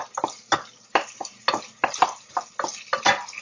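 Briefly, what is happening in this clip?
Wooden spoon stirring and scraping chopped onions and garlic in a stainless steel pot, with many quick taps and scrapes against the metal.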